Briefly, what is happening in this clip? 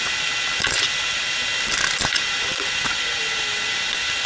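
Irregular light clicks and taps of pliers and a soldering iron working at a small LED board, over a faint steady hiss.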